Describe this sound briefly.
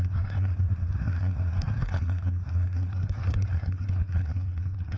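Steady low rumble of ride noise picked up by a bike-mounted action camera as a mountain bike descends a rough dirt and gravel trail, with scattered clicks and rattles from the trail and bike.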